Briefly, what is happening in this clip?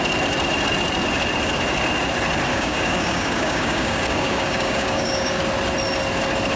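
Class 20 diesel locomotive D8098, an English Electric 8SVT turbocharged engine, approaching along the platform with its train.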